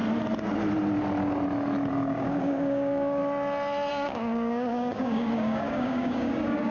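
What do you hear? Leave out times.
SUPER GT race cars, among them a Lamborghini Huracán GT3 and a Lexus RC F GT3, accelerating past one after another on a soaking wet track. Each engine climbs in pitch and breaks off at every upshift, over a steady hiss of tyre spray and rain.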